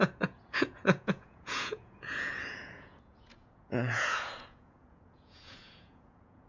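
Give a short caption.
A man's shaky breaths and sighs.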